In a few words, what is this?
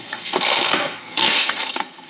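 hand tool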